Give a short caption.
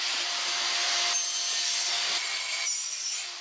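Electric woodworking machines running with a steady motor whine while cutting wood, the cutting noise changing abruptly several times.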